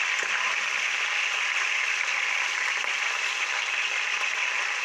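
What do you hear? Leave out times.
Pieces of goat heart sizzling in hot vegetable oil in a thick-walled cast-iron frying pan.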